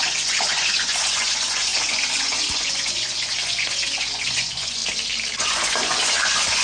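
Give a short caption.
Peeled hard-boiled eggs sizzling in hot oil in a wok.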